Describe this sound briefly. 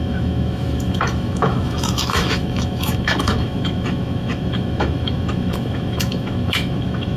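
A person chewing a mouthful of stuffed waffle with sausage and egg, with a few sharp clicks of a fork.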